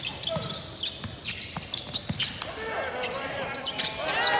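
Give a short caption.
Basketball game sound in a big echoing gym: a ball bouncing and sneakers squeaking on a hardwood court, with players' voices.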